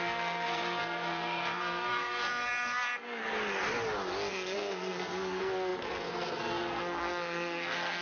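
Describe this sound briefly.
Racing saloon car engines at high revs, the pitch dropping sharply a few times as the drivers lift off or change gear.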